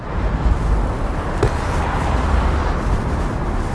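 Steady low outdoor rumble with a single sharp thump of a rubber ball about one and a half seconds in, and a fainter click near the end.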